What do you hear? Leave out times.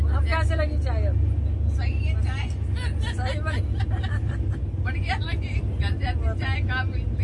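Passenger train coach interior: a steady low rumble from the running train, with people talking over it.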